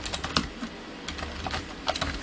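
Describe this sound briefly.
Typing on a computer keyboard: irregular keystroke clicks in short runs with brief pauses.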